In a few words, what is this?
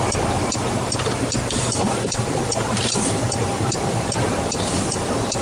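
turn signal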